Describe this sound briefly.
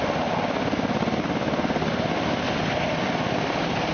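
Two UH-60J Black Hawk helicopters hovering low, their rotors and turbine engines running steadily.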